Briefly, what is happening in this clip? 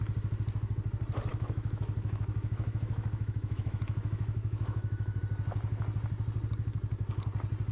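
Single-cylinder engine of a Bajaj Avenger 180 motorcycle running steadily under way.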